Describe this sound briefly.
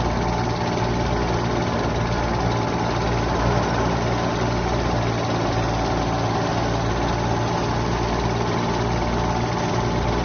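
Small motor inside a toy model diesel engine driving a miniature spiked-drum paddy thresher by belt, running steadily at a constant speed while rice stalks are fed against the drum.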